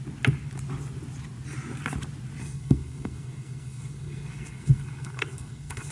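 Room tone with a steady low hum, broken by a few scattered soft knocks and clicks and faint rustling; the loudest knock comes about five seconds in.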